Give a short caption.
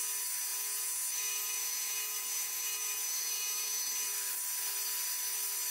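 Porter-Cable bench belt sander running with a steady whine while cut steel pieces are held against the belt, grinding their edges clean before welding.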